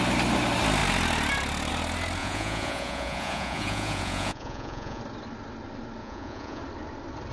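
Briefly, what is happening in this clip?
Massey Ferguson tractor's diesel engine working in a field with a plough hitched behind, its note rising and falling again and again.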